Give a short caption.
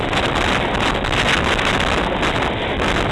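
Tour speedboat running fast on the river: a loud, steady rush of engine, water and wind buffeting the microphone.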